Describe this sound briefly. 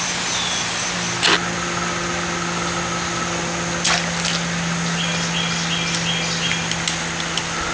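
Outdoor ambience.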